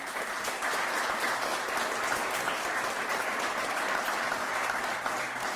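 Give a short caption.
An audience applauding.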